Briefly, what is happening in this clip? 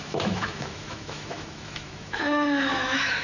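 Hurried footsteps and a few light knocks in a hallway.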